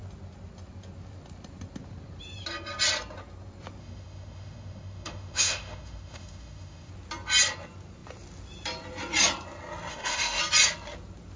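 Metal spatula scraping and sliding under pancakes on a steel flat-top griddle as they are flipped. There are about half a dozen short scrapes, a couple of seconds apart at first and coming closer together near the end, over a low steady hum.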